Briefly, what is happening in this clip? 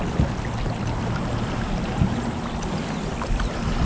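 Pedal-driven fishing kayak under way: water moving along the hull, over a steady low rumble, with a few light knocks.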